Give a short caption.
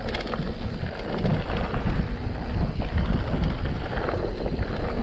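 Mountain bike riding fast down a dirt singletrack: wind rushing over the camera microphone, with tyre noise and frequent knocks and rattles of the bike over bumps.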